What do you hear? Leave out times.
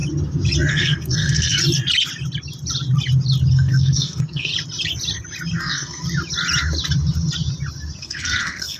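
Zebra finches chirping: a dense, unbroken run of short, high calls, with a low rumble underneath.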